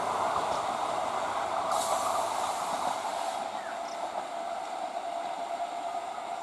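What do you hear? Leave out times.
ICF Medha electric multiple unit local train passing close by, its wheels rumbling and clattering over the rails.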